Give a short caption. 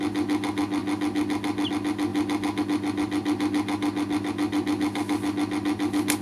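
Chicks peeping in short, high cheeps over a steady machine hum.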